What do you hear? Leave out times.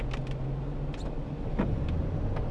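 Ford Crown Victoria Police Interceptor's V8 engine and road noise heard from inside the cabin.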